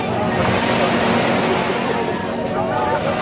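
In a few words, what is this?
waves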